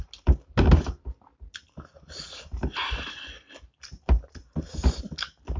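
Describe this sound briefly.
Close-up chewing and crunching of a person eating rice and curry by hand.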